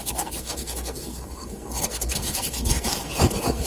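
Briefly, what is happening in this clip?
A cloth rubbing and wiping over a dark ceramic teapot.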